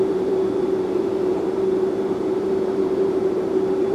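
A steady hum over an even hiss.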